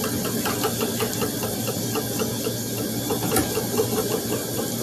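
Treadle spinning wheel running as wool is spun into yarn, with a quick, even ticking over a steady low hum, and one sharper click about three and a half seconds in.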